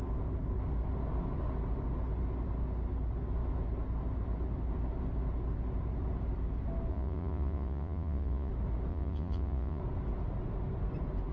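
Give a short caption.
Semi truck's diesel engine and tyres at highway cruising speed, heard from inside the cab as a steady low drone.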